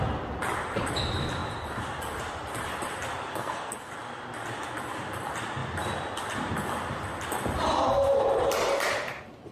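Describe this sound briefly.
Celluloid-type table tennis ball clicking on bats and the table during a rally.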